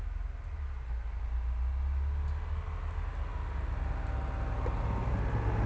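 Mitsubishi Pajero Sport SUV driving slowly up a snowy track toward and past the listener, its engine running steadily. The engine and tyre noise on snow grow louder as it nears, near the end.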